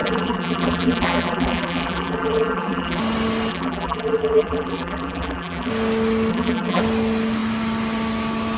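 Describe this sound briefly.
Foam block compression and roll-packing machine running: a steady, even hum from its drive.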